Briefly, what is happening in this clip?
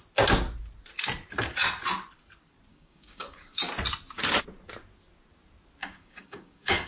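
Plastic dash trim of a Jeep Wrangler TJ being handled and pulled at around the stereo: a series of separate clicks and knocks, with a few louder thunks spread through.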